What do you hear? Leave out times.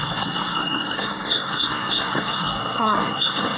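Insects trilling steadily at a high pitch, with short higher chirps recurring now and then.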